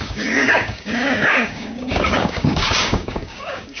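Shiba Inu puppies yipping and barking, several short high bursts in quick succession.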